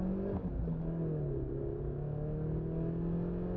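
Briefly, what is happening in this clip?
Suzuki Wagon R+'s 1.3-litre VVT petrol engine, heard from inside the cabin, accelerating at full throttle through the gears of its manual gearbox.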